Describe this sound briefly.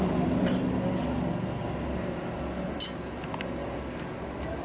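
Small metal parts and tools handled at a motorcycle's ignition points plate: a few light clicks.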